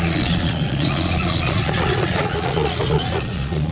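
Remote-control car's motor whining at a high pitch, the whine wavering up and down with the throttle and stopping shortly before the end, over a steady low hum.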